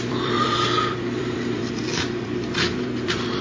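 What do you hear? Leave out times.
Knife work on peaches: a few short scrapes and clicks of a knife against the fruit and a plastic cutting board.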